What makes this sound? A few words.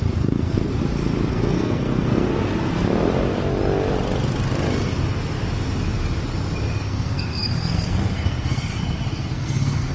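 motorcycle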